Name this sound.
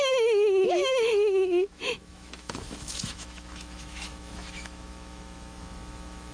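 child voice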